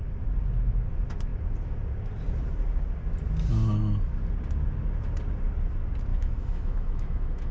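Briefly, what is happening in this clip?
A car driving at low speed, heard from inside the cabin: a steady low rumble of engine and tyre noise, with a few faint clicks and rattles.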